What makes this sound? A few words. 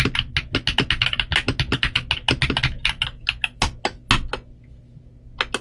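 mechanical keyboard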